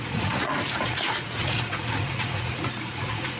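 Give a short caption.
JCB 3DX backhoe loader digging through wet, rocky ground: its diesel engine runs with a steady low hum while the backhoe bucket scrapes and knocks against stones in a rapid, irregular string of clanks.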